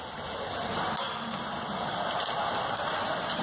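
Small objects being handled on a lab bench over a faint steady room hiss: one sharp click about a second in, and a few light ticks around it.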